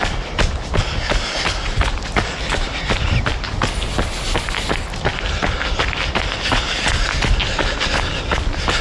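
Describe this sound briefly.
A runner's footsteps on a leaf-strewn dirt woodland trail, a steady, even running rhythm of short thuds, with a low rumble beneath.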